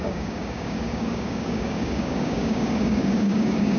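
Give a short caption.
SEPTA Silverliner IV electric commuter train pulling into a station platform to stop: a steady low hum over a rumble, growing louder as the cars pass close.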